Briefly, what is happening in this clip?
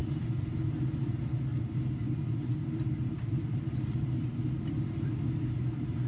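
Steady low rumble inside the cabin of a Boeing 777 airliner in flight: engine and airflow noise.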